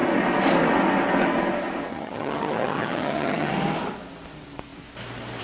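Submarine periscope being lowered: a mechanical rush with a rising whine in its last second and a half, fading out about four seconds in. A low steady hum follows.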